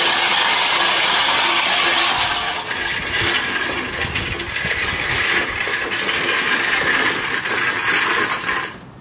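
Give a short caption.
Sun Joe reel lawn mower.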